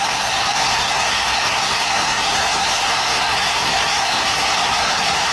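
Steady machine whir with a constant electrical hum, unchanging throughout.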